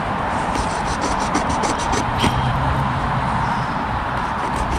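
Small clicks and rubbing of hands handling a tool and cloth close to the microphone, over a steady hiss.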